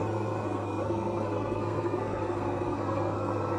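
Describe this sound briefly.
Diesel engines of a JCB 3DX backhoe loader and a Mahindra 475 DI tractor running steadily while at work.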